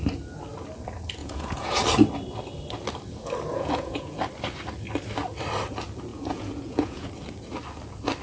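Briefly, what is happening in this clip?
Close-miked chewing and biting of chicken curry and rice: a run of wet mouth clicks and smacks, with a couple of louder crunches.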